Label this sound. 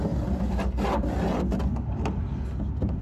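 marker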